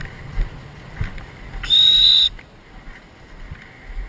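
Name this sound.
whistle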